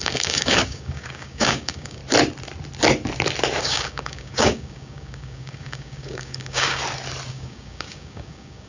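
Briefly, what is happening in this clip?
Hands kneading, stretching and squeezing thick slime mixed with clay, giving wet clicks and pops as trapped air pockets burst. The pops come in clusters.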